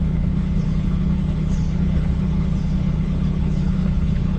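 Steady low hum inside a BMW E60's cabin, even and unchanging, with no other event.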